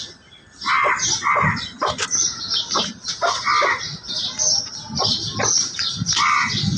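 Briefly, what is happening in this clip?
Chickens calling: a dense, continuous run of short, high-pitched chirps, with lower clucking calls mixed in.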